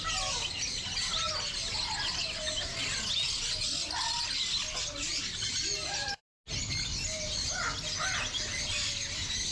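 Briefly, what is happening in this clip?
Many small caged birds, canaries and finches, chirping and twittering all at once in a dense, continuous chorus.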